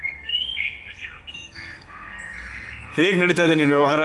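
Birds calling faintly in short, thin chirps and whistles. A man's voice then starts speaking loudly about three seconds in.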